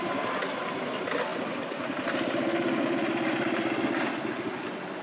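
A motor engine running steadily, with a repeated short, high rising chirp about twice a second.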